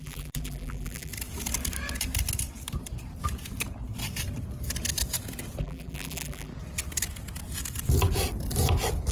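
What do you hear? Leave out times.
A kitchen knife peeling quinces: short scraping and cutting sounds of the blade through firm fruit and peel.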